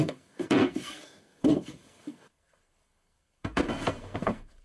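Wooden OSB shelf slid into a cabinet and knocked into place, with a sharp thunk about one and a half seconds in. After a short silence, a plastic tool case is pushed onto the shelf with a brief scrape and knock.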